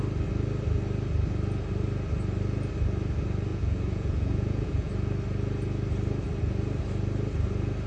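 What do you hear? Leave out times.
A steady low rumble with a constant hum, unchanging throughout.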